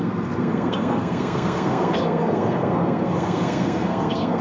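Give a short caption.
Outdoor ambience of wind and water noise over a steady low engine hum.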